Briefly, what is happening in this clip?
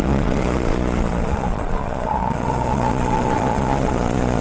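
Honda 390 cc single-cylinder four-stroke kart engine running hard.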